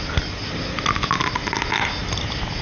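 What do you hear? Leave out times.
Close-miked chewing of sea grapes (Caulerpa seaweed): a scatter of sharp wet pops and clicks as the little beads burst in the mouth.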